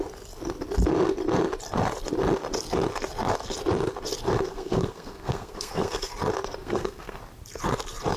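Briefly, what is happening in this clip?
Frozen blue ice cubes being bitten and chewed: a dense run of sharp, loud crunches as the ice cracks between the teeth, with a few short pauses.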